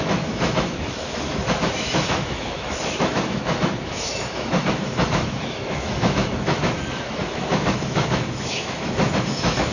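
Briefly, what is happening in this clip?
Electric-hauled freight container train passing close by.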